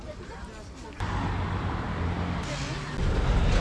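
Outdoor street ambience: a steady low traffic rumble with indistinct background voices. It gets louder about a second in.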